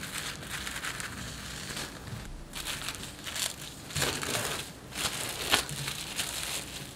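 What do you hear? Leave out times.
Plastic cling wrap crinkling in quiet, irregular crackles as it is peeled back and opened out from a slab of cookie dough.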